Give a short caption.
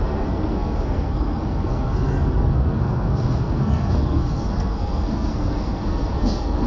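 Moving passenger train heard from inside the carriage: a steady low rumble of wheels on track.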